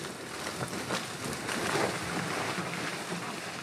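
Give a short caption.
Land Rover Defender SUV creeping slowly down a rough woodland track: a low vehicle rumble and tyre noise over leaves and dirt, with a few sharp cracks.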